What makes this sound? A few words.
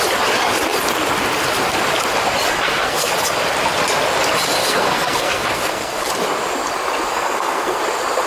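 campfire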